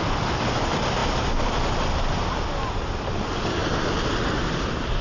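Wind buffeting the microphone outdoors: a steady rushing noise with an uneven low rumble.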